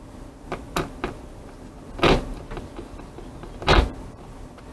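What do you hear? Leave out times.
A screwdriver driving a screw into the red plastic housing of a Weller Instant Heat soldering gun.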